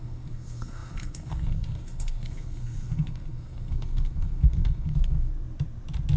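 Irregular clicking and tapping of a computer keyboard and mouse close to the microphone, with dull low thumps from the desk that are strongest in the second half.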